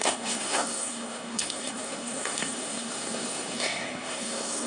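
A hardback book's paper pages being handled: a sharp tap just after the start, a few lighter clicks, then a soft brushing sound near the end.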